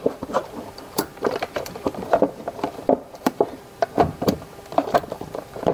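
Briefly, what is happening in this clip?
2nd-generation Honda Ridgeline's plastic battery cover being worked down into its snug-fitting housing over the battery: irregular hard plastic clicks, knocks and scrapes.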